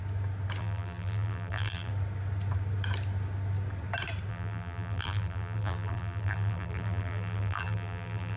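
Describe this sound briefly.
Metal fork and spoon clinking and scraping against a ceramic bowl while instant fried noodles are mixed with their seasoning, in short irregular clinks, over a steady low hum.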